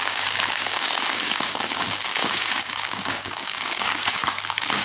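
Clear plastic wrapping crinkling and crackling continuously as hands pull it open and unwrap it from a rolled canvas.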